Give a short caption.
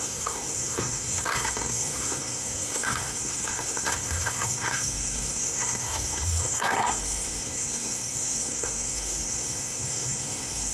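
Short clicks and knocks from a smartphone's frame being handled and fitted back onto the phone during reassembly.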